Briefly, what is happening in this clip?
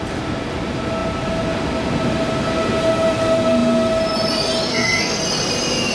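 Alfa Pendular tilting electric train (CP Class 4000 Pendolino) running slowly into the platform, getting louder as the cars pass, with a steady tone during the approach.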